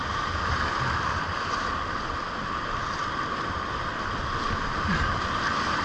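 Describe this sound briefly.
Whitewater rapids on a creek running at about 1,600 cfs, rushing steadily around a kayak and heard close up, with occasional splashes and low thumps as waves break over the boat.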